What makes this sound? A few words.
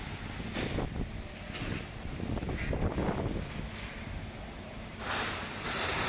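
wind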